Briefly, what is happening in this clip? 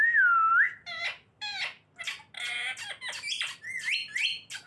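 Rose-ringed (ringneck) parakeets calling: loud, shrill whistled calls that dip and rise in pitch.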